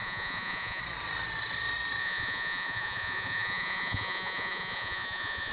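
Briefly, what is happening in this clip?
Esky Lama V3 coaxial RC helicopter in flight: a steady high whine from its electric motors and spinning rotors, drifting slightly up and down in pitch as it manoeuvres.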